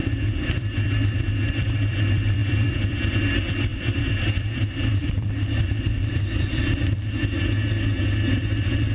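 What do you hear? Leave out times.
Wind rushing over the microphone of a camera riding on a racing bicycle at speed.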